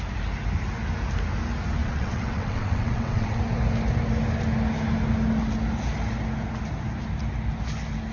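A motor vehicle passing on a road, its noise swelling to a peak about midway and then fading, over a steady low rumble.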